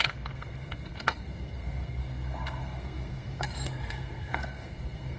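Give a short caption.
Scattered metal clicks and taps of a chainsaw combination wrench working the bar nuts on a Stihl MS 170 chainsaw's side cover.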